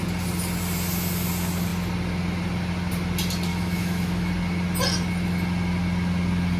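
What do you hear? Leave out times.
Handheld hair dryer running with a steady hum and rushing air.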